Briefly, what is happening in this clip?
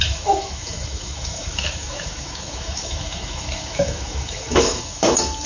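Blended spice paste sizzling in hot oil in a wok while a metal spatula stirs it, scraping and clinking against the pan in spells over a steady sizzle.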